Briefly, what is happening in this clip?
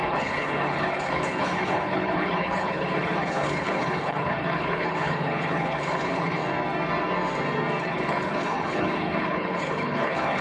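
Bath Abbey's church bells rung in changes by a team pulling the ropes: a continuous, evenly paced run of overlapping bell strikes, each bell ringing on into the next.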